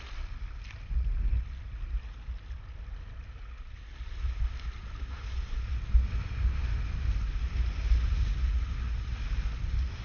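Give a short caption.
Wind rumbling on the microphone of an action camera riding on a kitesurfer, over the hiss and splash of a kiteboard skimming across choppy water.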